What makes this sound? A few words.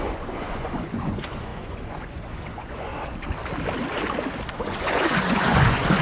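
river rapids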